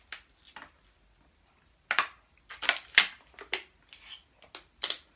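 Plastic juice bottle being handled during and after a drink: a string of sharp crinkles and clicks, busiest about halfway through.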